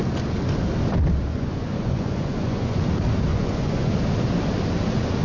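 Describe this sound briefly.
Steady rush of wind and heavy rain from the tornadic storm.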